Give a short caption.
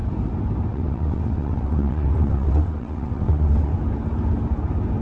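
Road and engine noise inside a moving car's cabin: a steady low rumble with a constant drone.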